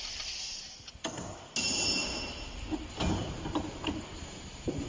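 Metal tools and fork parts being handled on a steel workbench: a hiss that stops about a second in, then a sharp metallic clink that rings briefly, followed by several light clicks and knocks.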